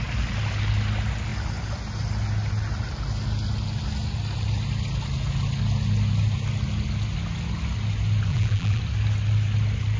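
Small rock waterfall spilling into a garden koi pond: a steady trickling rush of water, over a steady low hum.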